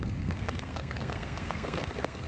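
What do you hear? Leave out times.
Heavy rain pouring down.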